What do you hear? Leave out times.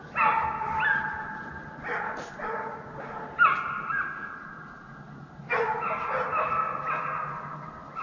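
Several deer hounds baying on a chase.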